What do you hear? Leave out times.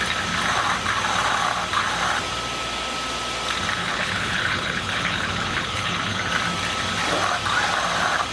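Mitsubishi EA12E die-sink EDM machine running while it burns under its dielectric fluid: a steady machine hum and hiss with a thin, steady high whine.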